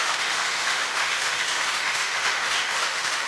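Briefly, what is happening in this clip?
An audience applauding steadily.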